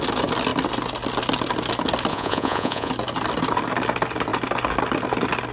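Aquarium equipment running: a steady low hum under a dense, fast crackle of small clicks.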